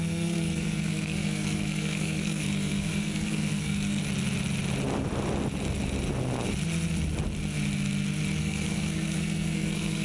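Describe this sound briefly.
Brushless motors and propellers of a TBS Discovery quadcopter, heard from its onboard camera, running with a steady buzzing hum.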